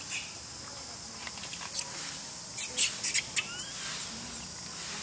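Short, high-pitched squeaks and clicks from baby long-tailed macaques. Most come in a quick cluster around the middle, along with a couple of brief rising chirps.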